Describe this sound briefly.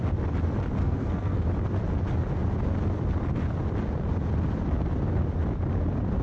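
Steady low rumble of wind on the microphone mixed with tyre and road noise from a moving car.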